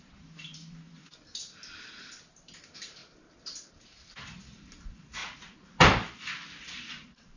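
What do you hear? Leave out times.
Scattered faint footsteps and scuffs on a rocky cave floor.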